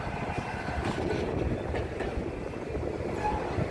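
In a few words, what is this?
freight train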